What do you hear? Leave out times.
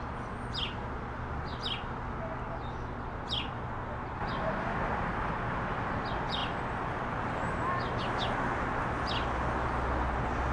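Small birds chirping outdoors.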